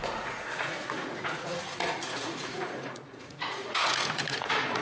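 Backgammon checkers and dice clacking on the board: one sharp clack about two seconds in, then a quick clatter about four seconds in, over low voices in the background.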